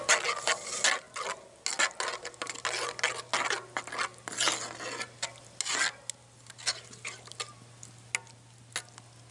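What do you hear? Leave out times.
Metal spoon stirring and scraping through a skillet of tomato gravy, in irregular strokes against the pan.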